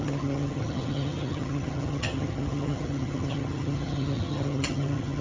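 Bosch Series 4 front-loading washing machine tumbling a heavy, water-soaked blanket during the wash, with a steady motor hum and water swishing in the drum. A sharp click comes twice, about two and a half seconds apart.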